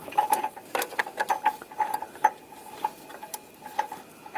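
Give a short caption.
A slotted 22 mm O2 sensor socket and ratchet being fitted onto an upstream oxygen sensor.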